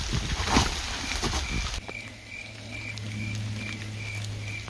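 Rustling and shuffling movement with a few light knocks for about two seconds, then an abrupt change to a steady low drone with a short high chirp repeating about two and a half times a second.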